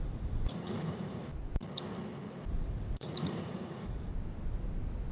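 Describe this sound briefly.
A few faint clicks in three short clusters, some in quick pairs, over low background hiss.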